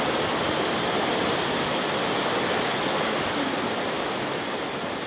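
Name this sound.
river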